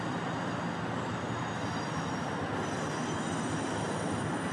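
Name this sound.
city noise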